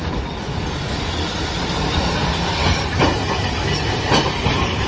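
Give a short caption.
Hiroshima Electric Railway streetcars rolling past close by: a steady low rumble of steel wheels on rail.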